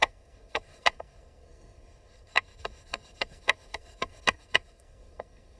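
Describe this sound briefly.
A Delta Whiskey Farnhawk knife's 80CrV2 steel blade chopping down into an upright green stick held on a wooden stump, each stroke a sharp crack as it bites in and splits off a chip.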